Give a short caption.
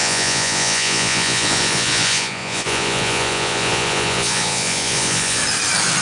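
Table saw ripping a hardwood board lengthwise into strips, the blade running steadily under load.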